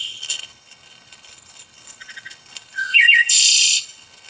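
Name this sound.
bird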